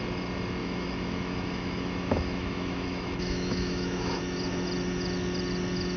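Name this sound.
insects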